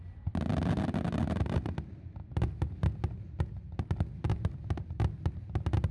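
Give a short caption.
Aerial fireworks display: a rapid, dense barrage of sharp bangs and crackles.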